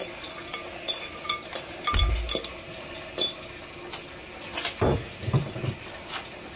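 Light clinks and taps of a glass bowl and kitchenware against a pot as chopped vegetables go into the water, with a duller thump about two seconds in and a louder knock about five seconds in.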